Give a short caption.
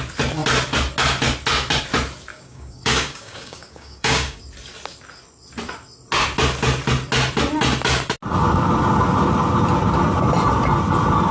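Dishes and pots knocking and clinking as they are washed by hand in a basin, in quick, irregular knocks with short pauses.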